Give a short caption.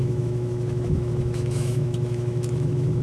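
A steady low mechanical hum with a constant tone above it, with a few faint light clicks.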